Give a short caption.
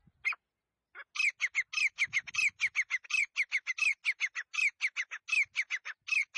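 Male grey francolin (teetar) calling: two single ringing notes.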